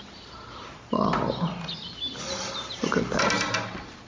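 Cardboard backing of a picture frame and a paper print being handled: a quiet first second, then a scraping, rustling stretch starting about a second in and another burst of handling noise a little after three seconds as the print comes out.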